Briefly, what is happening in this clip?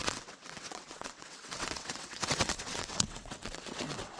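Rapid, irregular crackling and thrashing in leafy brush and ferns, with a few louder snaps among them.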